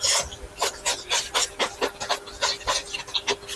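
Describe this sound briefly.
Close-miked eating sounds: a quick run of soft wet clicks and smacks from fingers mixing rice and dry chicken curry on a plate and from chewing, over a faint steady hum.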